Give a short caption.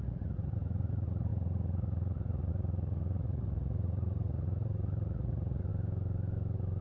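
Motorcycle engine running steadily under way at low town speed, a loud, even drone from the rider's own bike.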